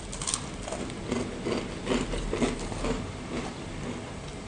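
A person biting into and chewing a dry MRE cracker: an irregular run of small crunches, with a sharp crack of the first bite at the start.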